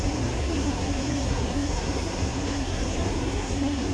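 Steady drone of a ship's engine-room machinery and ventilation, heard from inside the engine control room: a low hum with a faint steady tone above it, unchanging throughout.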